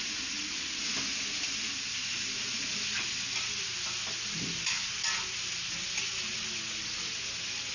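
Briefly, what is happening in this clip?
A cat chewing wet fish scraps from a plastic bowl: crackly, moist eating noises over a steady hiss.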